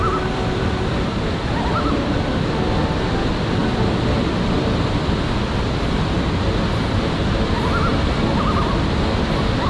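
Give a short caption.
Steady rush of whitewater rapids on a rocky mountain river, with a few faint short chirps.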